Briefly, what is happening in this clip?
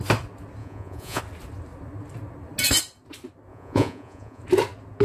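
Kitchen knife chopping watermelon on a plastic cutting board: quick runs of knocks as the blade goes through the fruit and hits the board.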